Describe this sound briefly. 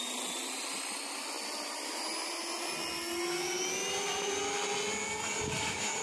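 JR Forza 450 RC helicopter spooling up.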